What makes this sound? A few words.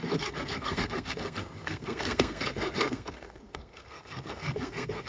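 hand saw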